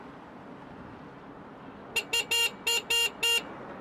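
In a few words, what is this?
horn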